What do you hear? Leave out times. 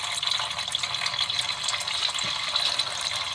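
Automatic transmission fluid pouring from the drain hole of a 1997 Honda Civic's transaxle into a plastic drain pan, a steady splashing stream.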